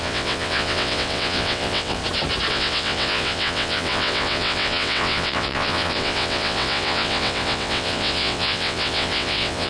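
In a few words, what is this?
paintbrush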